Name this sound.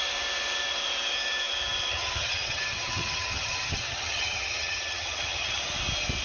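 angle grinder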